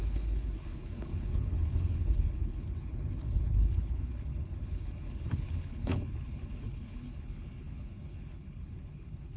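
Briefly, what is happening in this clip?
Car driving, heard from inside the cabin: a steady low engine and tyre rumble on a wet road, with scattered clicks and taps.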